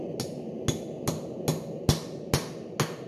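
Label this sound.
hammer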